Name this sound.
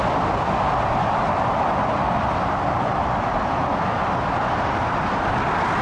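jet engine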